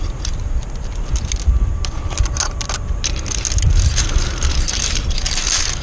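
Metal climbing gear (cams and carabiners on a harness rack) clinking and jangling as the climber moves, in irregular clicks that get busier in the second half.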